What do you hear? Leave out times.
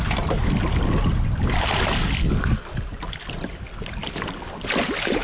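Wind rumbling on the microphone, with three bursts of splashing as a hooked barracuda thrashes at the water's surface.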